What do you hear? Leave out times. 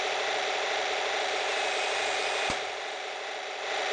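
Remote-control model tank running, a steady rattling mechanical drone.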